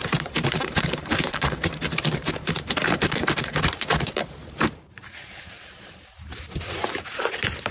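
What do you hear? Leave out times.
Hands squishing, stretching and kneading slime, giving dense sticky crackling, popping and clicking. The sound changes character a few times as the slime changes.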